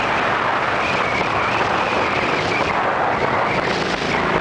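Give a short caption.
Harley-Davidson Road King's V-twin engine running at steady cruising speed, under a constant rush of wind and road noise.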